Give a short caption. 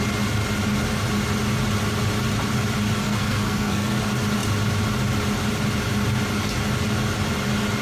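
Steady hum and airy whoosh of a kitchen appliance's motor and fan running without change.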